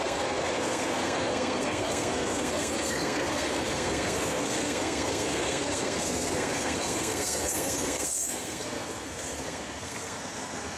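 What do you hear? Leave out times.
Freight cars rolling past at track speed: a steady roar of steel wheels on rail with clicking over rail joints and some wheel squeal.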